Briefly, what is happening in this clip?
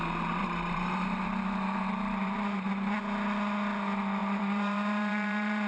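Sport bike's inline-four engine running at steady high revs on the move, its pitch rising and dipping gently as the throttle is rolled on and off through corners, with wind rush over the bike-mounted mic.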